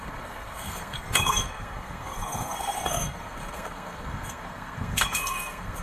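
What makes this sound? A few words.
metal tumbler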